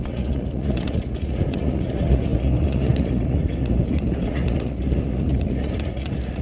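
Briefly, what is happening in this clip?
Mountain bike riding over a dirt singletrack, picked up by a GoPro on the moving bike: a steady low rumble of tyres and wind on the microphone, with scattered rattling clicks from the bike over the bumps.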